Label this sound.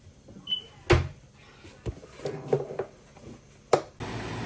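knocks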